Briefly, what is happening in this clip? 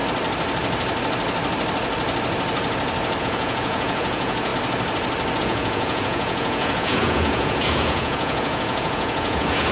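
Cummins ISB6.7 inline-six turbodiesel idling steadily.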